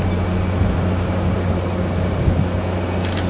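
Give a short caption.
Diesel locomotive of an MBTA train running steadily as the train slowly approaches, a deep even drone with no change in pitch.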